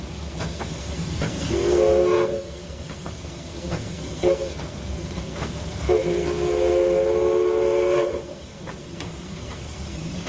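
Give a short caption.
Southern Railway 4501's steam whistle, blown in several blasts.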